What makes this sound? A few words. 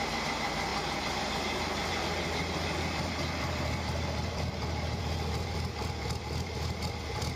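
diesel engine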